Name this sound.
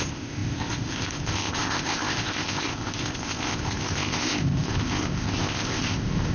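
plastic bag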